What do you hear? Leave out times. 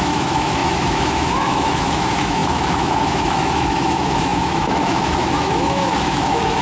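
Steady hiss of water jets spraying from splash-pad fountains, over a constant hum in the echoing indoor pool hall.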